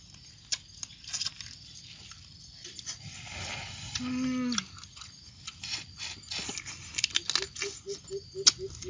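Cooked crab being picked apart and eaten by hand: sharp clicks and cracks of shell, with chewing. A short pitched call sounds midway, and a quick run of about eight short calls comes near the end.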